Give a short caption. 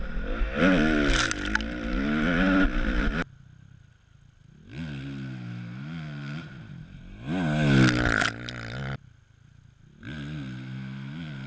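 Motocross bike engine revving up and down hard through corners and jumps, heard up close from the bike with a low wind rumble on the microphone.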